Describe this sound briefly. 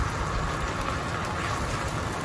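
Beaten egg frying in melted butter in a flat non-stick pan.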